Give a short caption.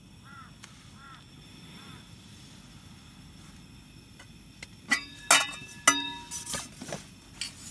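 Scattered sharp metallic clicks and clinks from a portable gas stove and its butane canister being handled, a cluster of them ringing briefly.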